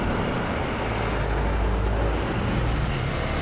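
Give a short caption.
Car engines on a city street as cars drive past one after another.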